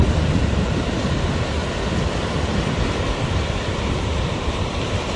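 Sea surf washing onto a beach in a steady rush, with wind rumbling on the microphone.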